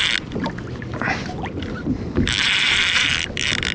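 Daiwa Saltiga fishing reel buzzing in bursts under a hooked fish on the line: one burst cuts off just after the start, another of about a second comes past the middle, and a shorter one follows near the end.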